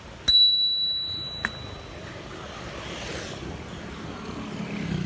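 Bicycle bell struck once: a sudden bright ding that rings on for about a second and is cut off by a click, over the steady noise of riding.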